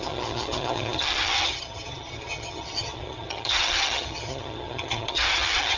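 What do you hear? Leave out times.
Power drill running.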